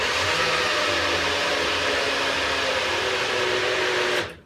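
Nutribullet blender motor starting abruptly and running steadily for about four seconds, blending protein powder into a thick green smoothie, its pitch stepping up a little about three seconds in, then winding down as the cup is released.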